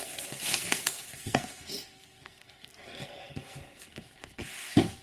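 Clear plastic wrap on an LP record jacket crinkling as it is pulled off, then softer handling of the cardboard gatefold sleeve, with a single thump about four and a half seconds in.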